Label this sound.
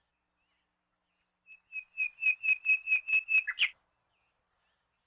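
animal chirp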